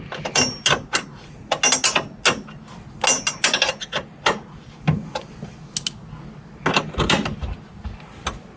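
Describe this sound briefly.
Hand tools clicking and clinking on metal in irregular bursts as the bolts of a front strut tower brace are fitted to a BMW E46.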